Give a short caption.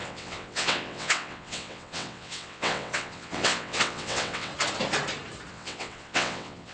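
Golf-ball-size hailstones falling and striking hard surfaces.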